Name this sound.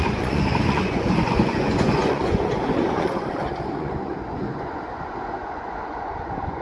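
train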